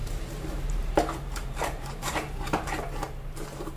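A spatula stirring and scraping a thick moong dal and jaggery paste around a non-stick pan in repeated strokes, working it off the bottom where it has begun to stick.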